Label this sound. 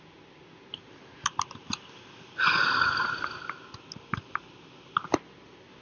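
mouse click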